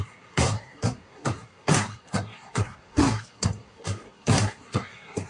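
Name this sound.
punching ball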